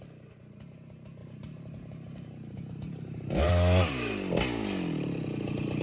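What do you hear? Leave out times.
Husqvarna 395 XP two-stroke chainsaw cutting into a trembesi trunk at full throttle, its note wavering under load.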